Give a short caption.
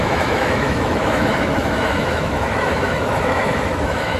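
Haruka limited express electric train (281 series) passing over a level crossing, its wheels rumbling and clattering on the rails.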